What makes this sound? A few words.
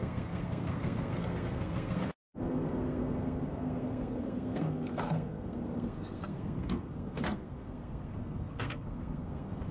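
scooter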